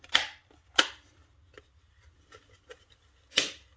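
Plastic front cover of a Dyson vacuum battery pack being pressed back on by hand: three sharp plastic clicks and knocks, two in the first second and one about three and a half seconds in, with light handling ticks between.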